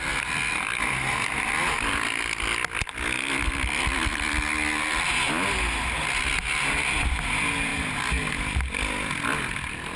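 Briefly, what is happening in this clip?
KTM SX350F motocross bike's 350 cc single-cylinder four-stroke engine revving up and down again and again while racing over the track, with scattered sharp knocks from the bumps.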